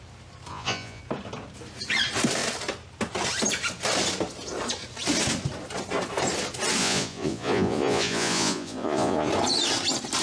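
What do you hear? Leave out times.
Pry bar levering up the fibreglass tabbing and rotten wood of a boat's freezer box. It starts with a few light knocks.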